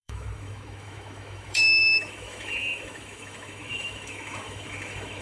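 Xtraon GX-902HD currency counting machine giving a single short high beep, with a click, about one and a half seconds in, as it is powered on, over a low steady hum.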